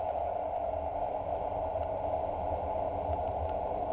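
Train running at speed through the undersea Seikan Tunnel, heard from inside the carriage. The running noise is steady and even, with a low rumble under it and a thin, steady high whine above.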